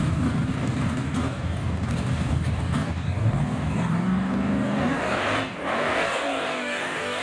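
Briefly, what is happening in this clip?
A drag racing car's engine running loudly at the starting line.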